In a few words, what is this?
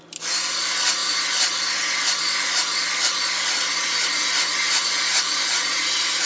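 hair dryer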